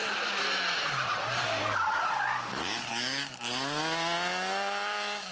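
Rally car engine at full race pitch: it comes off the throttle with the pitch falling, then accelerates hard with the pitch rising steadily.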